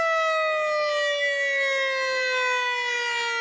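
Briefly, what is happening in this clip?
Civil defense warning siren.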